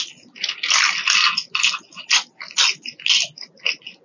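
Close-miked chewing of crispy fried fast food, a run of crisp, irregular crunches and mouth clicks, several a second.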